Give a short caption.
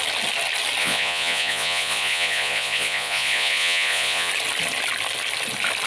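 Catfish pieces frying in hot oil in a wok.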